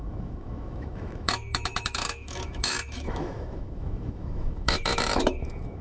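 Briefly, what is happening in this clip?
Socket ratchet clicking on an exhaust clamp U-bolt nut, in two quick runs of clicks.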